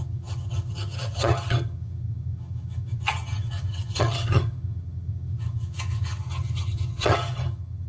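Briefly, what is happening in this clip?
Chef's knife slicing through a red bell pepper on a wooden chopping board: three crisp cuts, each ending in a sharp knock of the blade on the board, the last the loudest. A steady low hum runs underneath.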